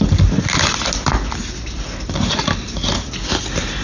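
Trading cards being handled and slid through a small stack by hand: a few short crisp flicks and rustles in the first second and a half, then faint quiet handling.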